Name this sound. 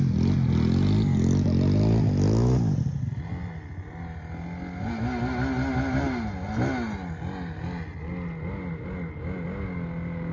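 motorcycle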